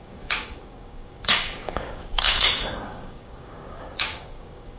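Sharp mechanical clicks from a striker-fired pistol's trigger and action being worked in dry-fire: five clicks spaced roughly a second apart, with a quick pair near the middle.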